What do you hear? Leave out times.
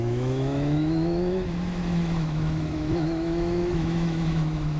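Kawasaki superbike engine accelerating.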